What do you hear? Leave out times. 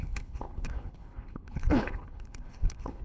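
Tennis balls struck by rackets in a groundstroke rally on a hard court.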